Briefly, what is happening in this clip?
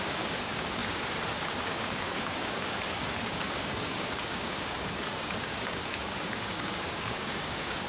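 Gentle rain falling steadily: an even hiss with scattered faint drop taps.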